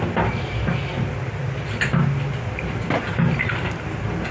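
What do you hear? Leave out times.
Plastic spatula stirring and scraping a thick glue and food-colouring mixture in a plastic cup.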